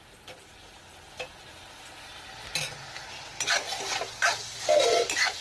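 Keema (minced meat) frying in hot oil in a metal kadai, stirred with a steel spoon that scrapes and clicks against the pan. Quiet with a few light clicks at first; the sizzling and scraping get louder about halfway through, with the loudest strokes near the end.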